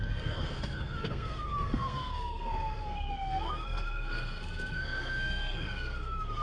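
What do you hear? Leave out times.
Police car siren in a slow wail: the pitch jumps up quickly.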